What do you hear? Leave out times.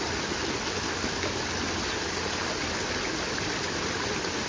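Steady rush of a flowing stream, an even hiss of running water.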